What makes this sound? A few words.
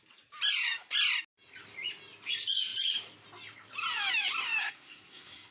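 parakeet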